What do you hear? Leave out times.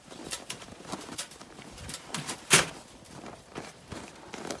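Footsteps on snow and irregular knocks and clunks as a person climbs up onto a tractor.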